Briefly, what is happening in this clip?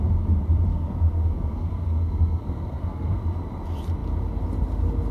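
Steady low rumble of a car driving, heard from inside the cabin.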